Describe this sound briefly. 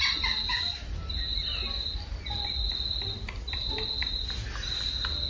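Two women laughing hard.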